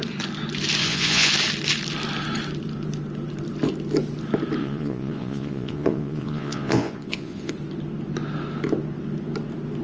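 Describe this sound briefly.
Needle-nose pliers and a wrist-pin snap ring scraping and clicking against a forged piston as the ring is forced into its groove.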